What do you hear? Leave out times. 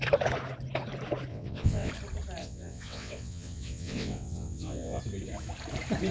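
Stand-up paddleboard paddle stroking through calm lake water: faint, irregular sloshing and splashing over a low steady hum.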